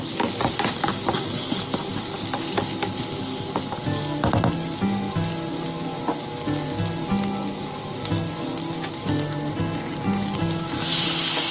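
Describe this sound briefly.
Ginger, garlic and onion sizzling in hot oil in a nonstick pan, with a spatula clicking against the pan as it stirs.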